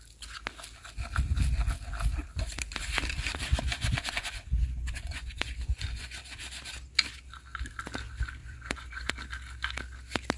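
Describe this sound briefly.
Dirt being shaken through a wooden-framed mesh trap sifter to cover a trap at a dirt-hole set.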